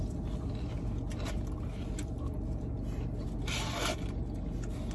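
Black plastic fork scraping and clicking against a cardboard takeout box in short scattered strokes, with one longer scrape about four seconds in. A steady low hum of the car interior runs underneath.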